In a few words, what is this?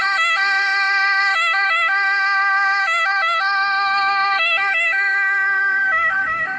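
ambulance siren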